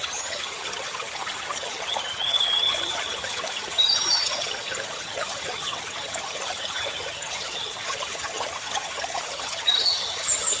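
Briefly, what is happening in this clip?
Steady trickle and rush of a small rocky stream, with short high bird chirps coming in a few times.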